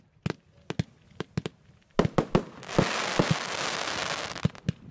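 Fireworks firing: sharp reports at first, one or two a second, then a quick cluster of louder bangs about two seconds in. A loud hiss of spraying sparks follows and lasts nearly two seconds, and a couple more reports come near the end.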